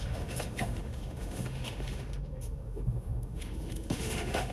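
Popcorn being chewed close to the microphone: a run of small, irregular crunches and clicks over a low steady hum.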